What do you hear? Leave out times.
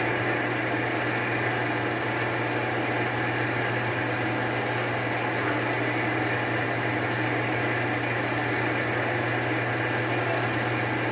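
Steady low hum of a running electric shop machine, with an even mechanical whir above it that does not change.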